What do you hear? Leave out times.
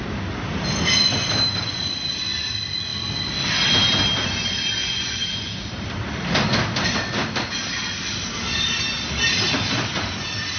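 Double-stack intermodal well cars rolling past: steel wheels squealing on the rails in high tones that come and go, over a steady rumble.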